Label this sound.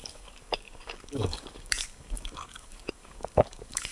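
chewing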